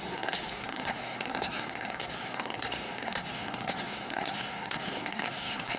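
Glossy hockey trading cards being flipped through one at a time, each card's edge snapping as it is slid off the stack. Sharp clicks about twice a second.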